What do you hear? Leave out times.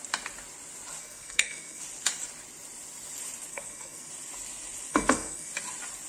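Chicken pieces and chopped carrot, onion and celery sizzling in oil in a terracotta pot, with a wooden spoon stirring and knocking against the clay.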